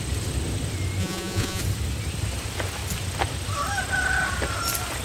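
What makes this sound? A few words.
rooster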